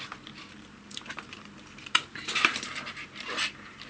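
Handling noise: scattered clicks and rustles as a laptop power adapter, its cable and a multimeter's test leads are moved about and set down on a desk.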